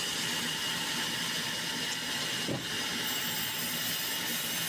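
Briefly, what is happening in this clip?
Vertical band saw running and cutting through raw logs: a loud, steady sawing noise with a constant high whine, broken by a few knocks.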